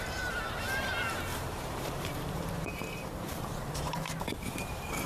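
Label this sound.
concrete block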